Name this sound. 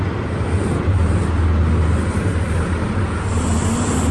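cat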